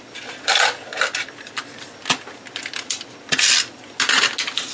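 A sheet of puffy heart stickers and a clear plastic bag being handled on a cutting mat: short rustles and crinkles of plastic and paper, with a few sharp taps. A louder rustle comes about a second in, and a cluster of them near the end.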